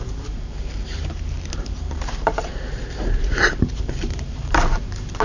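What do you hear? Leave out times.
Pokémon trading cards being handled one at a time in gloved hands: irregular soft clicks and slides as each card is moved off the stack, over a steady low hum.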